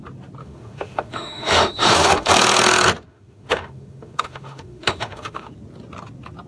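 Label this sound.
cordless drill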